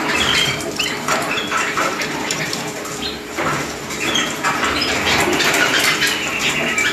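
Canaries in a wire cage giving short, scattered chirps, with light fluttering of wings.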